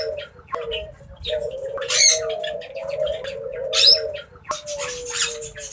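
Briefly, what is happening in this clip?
Male Asian koel giving three low, wavering coos, the last one falling in pitch.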